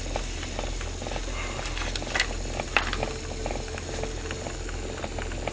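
Homemade magnetic flywheel motor and motor-generator running: a steady low hum with a fine rattle and scattered irregular clicks, and a thin whine for a couple of seconds around the middle.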